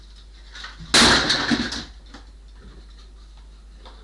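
A sudden loud clatter, about a second long, about a second in, as things are shifted on top of a wooden wardrobe, with a few faint knocks around it.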